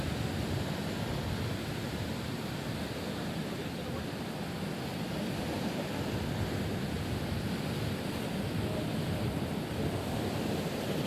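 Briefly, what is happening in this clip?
Ocean surf washing steadily against the shore, with wind rumbling on the microphone.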